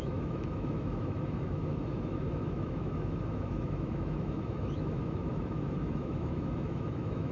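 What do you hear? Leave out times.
Steady cabin noise inside an Airbus A320 descending on approach with flaps extended: a loud, even rumble of engines and airflow with a steady whine over it.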